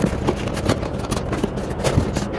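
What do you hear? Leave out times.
Cardboard box and plastic bag packaging being handled and opened.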